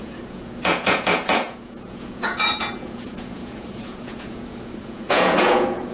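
Kitchenware knocks: four quick sharp raps about half a second in, as a plastic food-processor bowl is tapped against a mixing bowl to shake out the last of the banana puree, then a couple of light clinks and a longer, louder clatter near the end.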